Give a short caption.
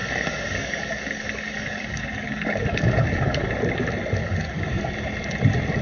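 Underwater sound on a scuba dive.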